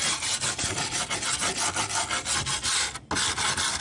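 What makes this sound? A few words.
wire brush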